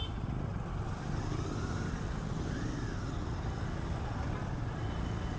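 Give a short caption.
Royal Enfield Continental GT 650's 648 cc parallel-twin engine running steadily while riding in traffic, its exhaust pulse close and loud, with road and traffic noise around it.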